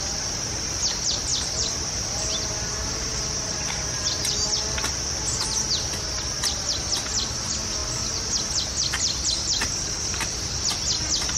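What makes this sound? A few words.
insects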